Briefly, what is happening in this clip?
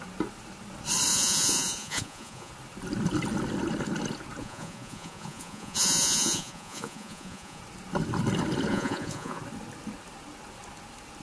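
Scuba diver breathing through a regulator, heard through an underwater camera housing: a short hiss on each inhale.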